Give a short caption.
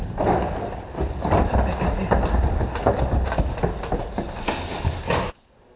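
Running footsteps with gear and the gun rattling.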